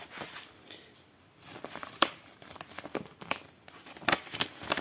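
Folded paper instruction leaflet crinkling and rustling in short crackles as it is unfolded and handled, with a quiet pause about a second in.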